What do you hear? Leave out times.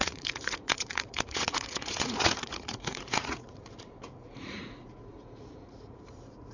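Wrapper of a Bowman baseball card pack crinkling and tearing as it is ripped open by hand.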